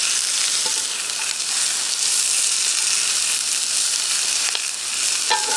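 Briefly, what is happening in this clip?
Mushrooms and vegetables frying in a creamy sauce in a metal frying pan over a campfire, sizzling steadily while a wooden spatula stirs and scrapes through the pan, with scattered sharp clicks throughout.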